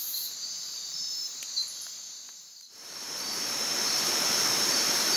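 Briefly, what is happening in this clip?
Insect chorus, crickets among them, shrill and steady.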